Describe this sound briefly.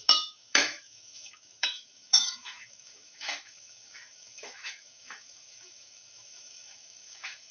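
Stainless-steel slotted spoon scraping and clinking against a steel pan as sliced onions, ginger and garlic are stirred.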